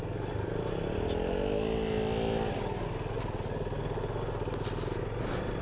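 Motorcycle engines running at low speed, mainly the rider's own Yamaha FZ25 single-cylinder. About a second in, an engine revs up, holds briefly and drops back.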